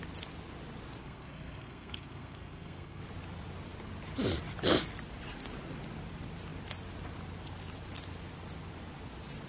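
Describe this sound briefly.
Light, irregular clicks and ticks of a wand-toy stick against a cat's teeth and fur as the cat rubs its face along it and mouths it.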